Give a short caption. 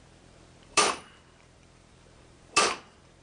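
A striker's hammer blows on a handled hot punch, driving an eye hole through a glowing steel hammer blank on the anvil.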